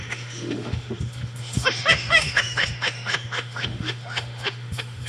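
Close-up eating sounds: a metal spoon clicking against a ceramic plate and mouth noises of chewing rice, over a steady low hum. About two seconds in comes a quick run of high chirping calls lasting a second or so.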